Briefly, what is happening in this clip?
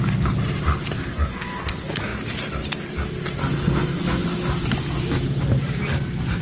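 A dog making low, drawn-out vocal sounds, coming in two spells, with a few small clicks.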